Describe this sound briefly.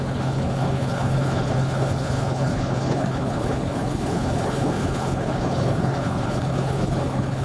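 Grob G115E Tutor's four-cylinder Lycoming engine and three-blade propeller droning steadily in flight, heard from inside the cockpit, with a strong low hum.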